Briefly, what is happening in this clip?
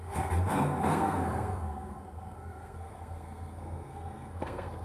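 A G-body car's engine idling with a steady low hum, heard from inside the cabin.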